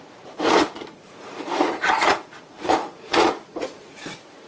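Small brass and steel parts clinking and rattling in a plastic tub as it is handled and slid across a wooden workbench: a run of clatters and scrapes, the sharpest about two and a half seconds in, dying down near the end.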